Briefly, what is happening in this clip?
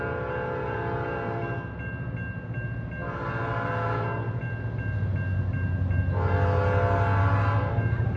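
A railroad crossing bell rings steadily with an even pulse.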